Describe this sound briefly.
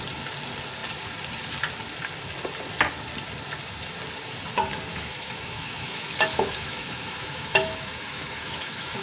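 Sliced onions frying in hot oil in a nonstick pot, a steady sizzle, stirred with a wooden spatula that knocks and scrapes against the pot now and then.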